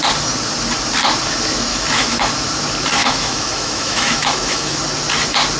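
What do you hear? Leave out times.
Kitchen knife slicing raw Charlotte potatoes thinly on a plastic chopping board.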